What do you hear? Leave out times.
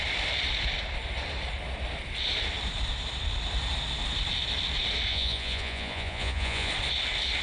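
Strong wind buffeting the microphone in a steady low rumble, with ocean surf breaking on rocks below in a continuous hiss.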